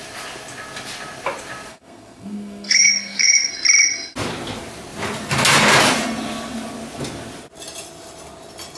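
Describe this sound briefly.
A metal baking sheet sliding onto an oven rack with the oven door clattering shut.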